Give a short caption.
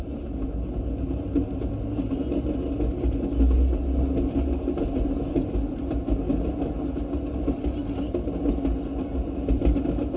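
Railroad speeder (track motorcar) running along the rails.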